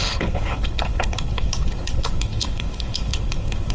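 Small plastic toy pieces clicking and tapping as they are handled and set down on a cardboard surface: quick, irregular light clicks, several a second.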